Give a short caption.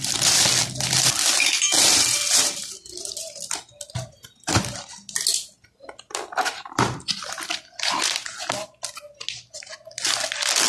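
Shiny metallic gift wrap crinkling and tearing as a present is unwrapped.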